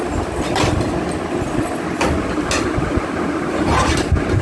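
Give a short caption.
Hard plastic toy parts clicking and knocking now and then as a handlebar is worked into a plastic ride-on rocking horse, over a steady low hum.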